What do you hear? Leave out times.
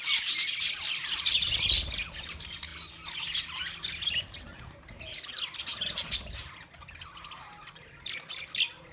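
A flock of budgerigars chattering and chirping together in a dense, continuous warble of high calls.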